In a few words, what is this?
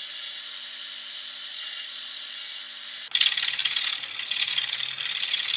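workshop tools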